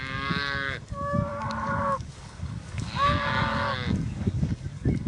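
Cattle mooing: three drawn-out moos, each about a second long, one after another in the first two-thirds.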